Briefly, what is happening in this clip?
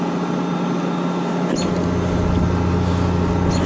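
Steady low electric hum of a boat's trolling motor.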